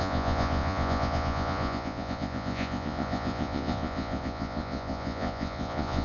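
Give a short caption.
Chinese single-cylinder diesel engine of a Vietnamese three-wheeled công nông dump truck running with a fast, even knock.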